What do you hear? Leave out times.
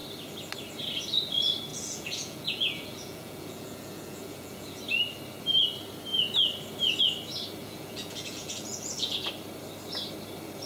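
Wild birds chirping and calling in short, scattered phrases.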